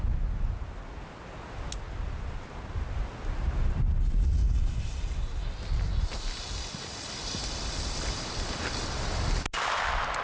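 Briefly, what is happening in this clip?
Wind buffeting the microphone in gusts.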